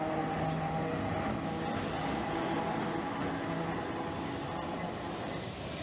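Vintage electric tramcar running past close by on street track, with a steady whine over the rumble of its wheels on the rails. The whine fades about four seconds in as the tram moves away.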